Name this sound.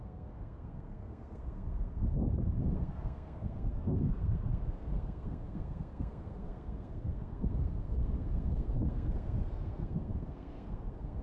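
wind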